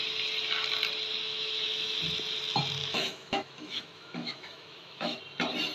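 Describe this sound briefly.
A spatula knocking and scraping in a frying pan of crumbly egg stuffing.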